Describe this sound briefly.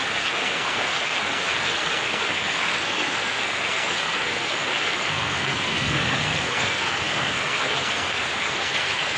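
Heavy rain falling steadily, streaming off the eaves of a clay-tile and corrugated-metal roof and splashing onto the ground below.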